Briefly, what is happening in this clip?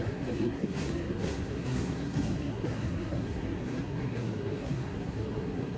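Freight train of coal cars rolling past: a steady rumble of steel wheels on rail with the clicking of wheels over rail joints.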